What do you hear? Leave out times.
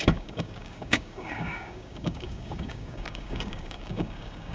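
Rain hitting a car's roof and windshield, with separate drops heard as sharp taps over a low, steady rumble.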